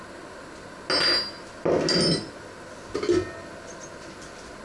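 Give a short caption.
Metal clinks and knocks of kitchen utensils against a stainless steel saucepan, in four short clusters with a brief ringing after the sharper ones.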